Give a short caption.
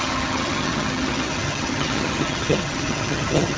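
A machine running steadily.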